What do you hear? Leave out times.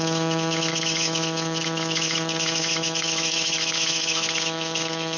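Small gear-driven servo motors turning the wheels of a self-balancing robot, whirring in quick irregular back-and-forth jerks as they keep correcting its balance.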